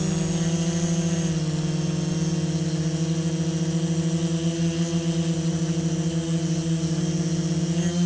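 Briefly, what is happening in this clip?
Multirotor drone's electric motors and propellers spinning up for takeoff.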